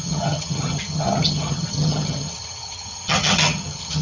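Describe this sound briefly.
A spoon stirring a thick, simmering pot of wheat harees, with uneven bubbling and stirring sounds.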